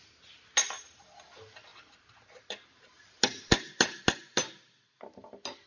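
Small hammer tapping a steel trigger plate against a steel bench plate to straighten a bend out of it: five quick, sharp metallic strikes about a third of a second apart, after a single clink earlier and a few light clicks at the end.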